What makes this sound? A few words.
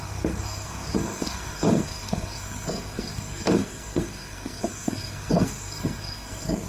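footsteps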